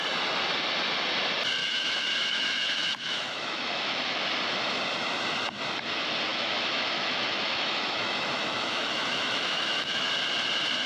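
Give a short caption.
Waterfall roaring steadily into its plunge pool, running high after heavy rain.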